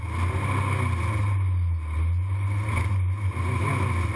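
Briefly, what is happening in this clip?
Legend race car's engine heard from inside the cockpit, running loudly with its pitch shifting as the driver eases around the track.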